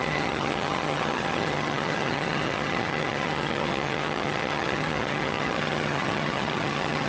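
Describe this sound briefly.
Helicopter cabin noise in flight: the steady drone of the engine and rotor, with a thin constant whine over it.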